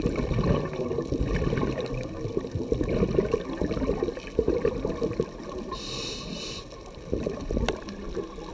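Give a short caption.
Scuba diver breathing through a regulator, heard underwater through the camera housing.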